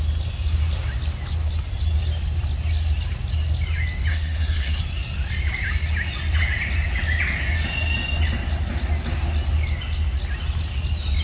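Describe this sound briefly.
Steady high, rapidly pulsing insect chorus in forest, with scattered short bird calls now and then and a constant low rumble underneath.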